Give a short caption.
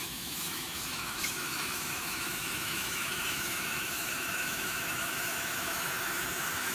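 Hot metal muffin tin of freshly cast aluminum ingots quenched in a bucket of water.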